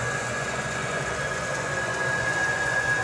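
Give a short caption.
Stepper motor driving the 6040 CNC router's Y-axis ball screw on a long linear move.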